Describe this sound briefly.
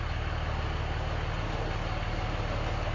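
2005 Dodge Ram 2500's 5.9-litre Cummins inline-six turbo-diesel idling steadily.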